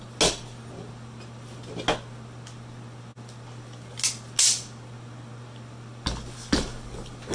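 Half a dozen sharp metallic knocks and clacks as a bronze post box door is opened and handled, the loudest about four seconds in, with some rustling near the end.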